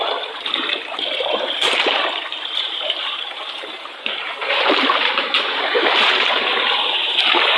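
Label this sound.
stream water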